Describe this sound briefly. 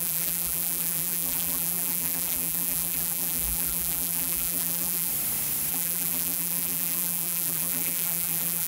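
Small homemade pulse motor with a magnet rotor and drive coil running steadily at full speed: a faint, even hum.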